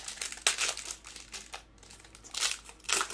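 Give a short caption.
Baseball card pack wrapper crinkling as hands tear it open and peel it off the cards.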